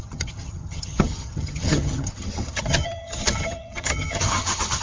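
Getting into a 2010 Ford Focus: a few knocks and clicks from the door and seat, then the car's warning chime sounds three times. Near the end the 2.0-litre four-cylinder engine is cranked and catches into a steady low idle.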